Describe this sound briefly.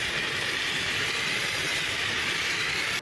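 Small dry granules of natural-humidifier media poured from a bag into a shallow metal tray.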